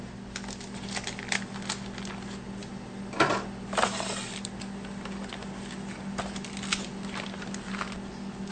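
A vacuum-sealed plastic bag crinkles as it is handled, in two loud crackly bursts about three seconds in. Scattered small clicks and taps sound over a steady low hum.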